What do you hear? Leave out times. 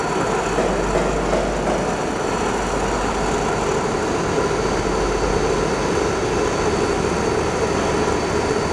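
Aluminium-can beer filling and seaming line with its can conveyors running: a steady machine hum with a thin high whine over it.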